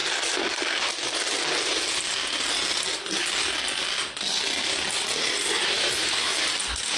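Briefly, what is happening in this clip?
A long chain of small dominoes toppling one after another: a fast, unbroken clatter of many light clicks.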